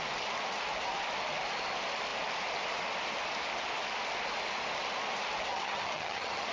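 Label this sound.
applause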